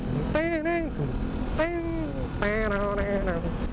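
Kawasaki Versys motorcycle engine running at steady cruise with wind rush on a helmet-mounted microphone, under a man's voice making several loud, drawn-out sung notes.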